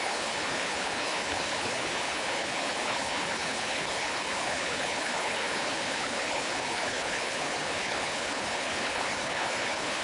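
Steady rush of water pumped in a thin, fast sheet over a FlowRider wave simulator's surface, an even, unbroken roar of spray.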